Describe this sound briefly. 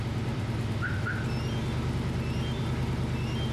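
Turbocharged 2001 Chevy Silverado V8 starting from cold.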